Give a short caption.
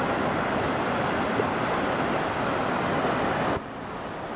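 Muddy floodwater cascading over a washed-out road edge and rushing down an eroded gully: a loud, steady rush of water.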